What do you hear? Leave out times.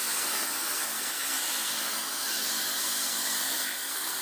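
Haas TM-1 CNC mill's spindle milling Delrin, a loud, even hiss.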